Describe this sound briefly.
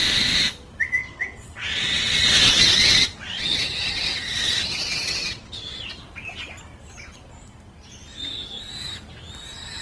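A tame bird of prey calling again and again at feeding time.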